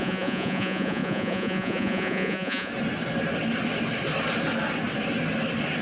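Steady loud machinery noise, with a sharp click about two and a half seconds in and another about four and a half seconds in.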